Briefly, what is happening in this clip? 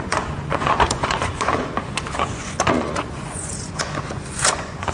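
Stiff plastic blister packaging and its card backing being pried and pulled apart by hand, with irregular crackles and sharp clicks throughout.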